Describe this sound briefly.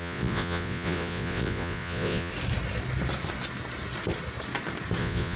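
Handling noise from paracord being pulled tight around a metal D-ring: faint, irregular clicks and taps with soft rubbing of the cord.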